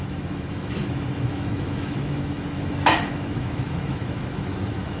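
Steady low mechanical hum with one sharp knock about three seconds in, where a faint steady tone within the hum stops.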